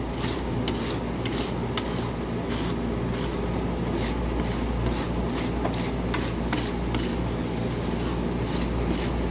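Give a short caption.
Steel spatulas chopping and scraping ice cream mixed with Fruity Pebbles cereal on a frozen steel cold plate.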